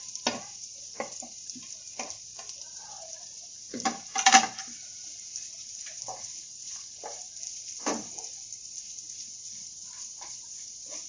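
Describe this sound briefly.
Chopped onions sizzling in hot oil in a non-stick frying pan while a spatula stirs them, scraping and knocking against the pan.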